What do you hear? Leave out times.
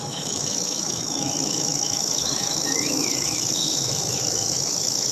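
Common grasshopper warbler reeling.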